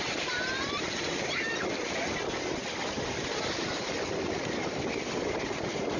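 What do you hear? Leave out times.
Surf breaking and wind buffeting the microphone.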